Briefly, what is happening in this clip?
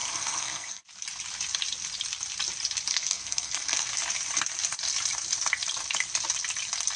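Chicken wings sizzling and bubbling in a pan as they cook in their own juices: a steady hiss with fine crackling.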